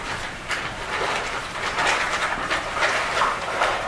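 Soft, irregular rustling with faint small clicks, as of things being handled, with no speech.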